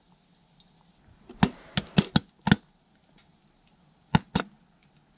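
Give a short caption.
Popcorn kernels popping inside a lidded metal camp pot: scattered sharp pops.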